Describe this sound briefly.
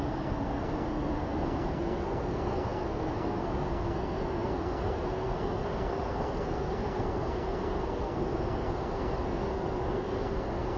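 Yamaha YZF-R6S sport bike's inline-four engine running at a steady cruising pace.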